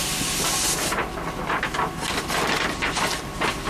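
Sheets of paper being handled: a rustling slide in the first second, then a string of irregular crackles and scrapes as comic art pages are shuffled.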